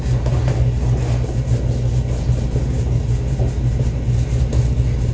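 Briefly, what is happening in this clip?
Shaving brush worked over a face already covered in shaving cream: soft, repeated scratchy brushing of bristles on lathered skin.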